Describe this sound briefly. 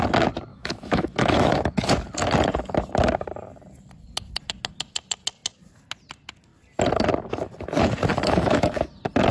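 Brittle pieces of a dry red bar clattering, clicking and scraping against each other and the plastic tub as they are picked up and rubbed together. There are two long bouts of dense clicking and grating, with a quick even run of light ticks between them as one piece is rubbed across another.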